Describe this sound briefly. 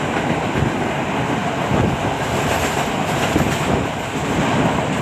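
Passenger train running at speed, heard from aboard: the steady noise of the wheels on the rails, with a dense, irregular rattle and clatter.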